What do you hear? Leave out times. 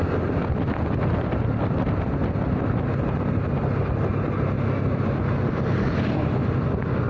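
Yamaha motor scooter running at a steady speed while being ridden, with wind on the microphone.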